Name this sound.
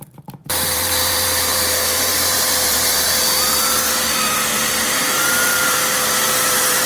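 vacuum cleaner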